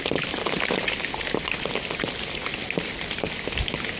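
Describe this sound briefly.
Rain falling steadily: a constant hiss with many distinct, sharp drop impacts close by.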